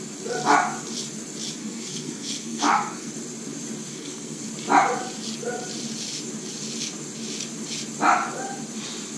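A dachshund barking, a single short bark every two to three seconds, four in all, with the faint scrape of a straight razor on stubble in between.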